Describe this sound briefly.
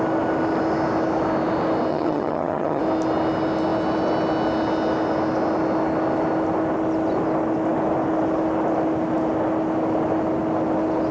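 Battery-powered electric motor and propeller of a homemade radio-controlled airplane running at steady throttle in flight: a constant whine that holds one pitch over a steady rush of air noise.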